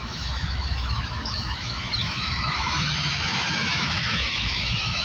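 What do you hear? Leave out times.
Outdoor ambience: a low rumble of wind and handling on the microphone.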